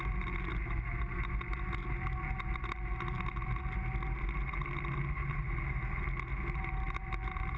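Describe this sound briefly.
ATV engine running steadily while the quad rides along a dirt trail, with a heavy, continuous low rumble from the ride.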